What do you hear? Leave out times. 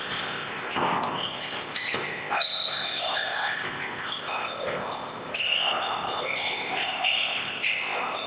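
Dodgeball game in a large sports hall: players shouting and calling to each other, with balls repeatedly hitting and bouncing on the wooden floor, echoing around the hall.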